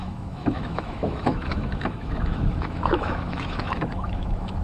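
Water splashing and sharp knocks beside a kayak as a small freshwater drum, hooked on a crankbait at the boat, thrashes at the surface. The splashes begin about a second in and come thicker toward the end.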